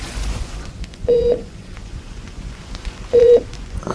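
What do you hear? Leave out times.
Bedside patient monitor beeping.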